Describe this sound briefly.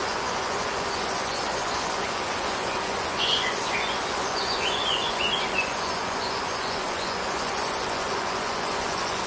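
Steady high-pitched insect chirring, cricket-like, running without a break.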